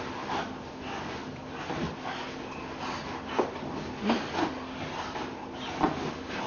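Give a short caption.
A bulldog's breath snuffling in short, irregular bursts as she presses her face into a vinyl beach ball and pushes it along. The ball rubs and bumps against her muzzle.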